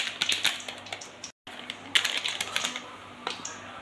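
A plastic spice-mix packet crinkling and crackling in two bursts of quick sharp clicks as it is shaken and tipped, pouring powder into a steel bowl of water.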